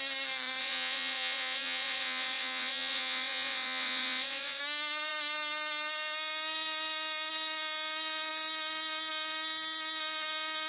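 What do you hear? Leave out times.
Cox Tee Dee .049 two-stroke glow engine running flat out on its propeller with a steady high-pitched whine, turning around 19,000 rpm.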